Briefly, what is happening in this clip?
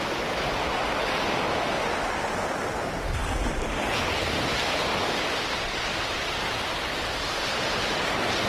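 Small sea waves breaking and washing up onto a sandy shore in a steady surf wash, with wind rumbling on the microphone now and then.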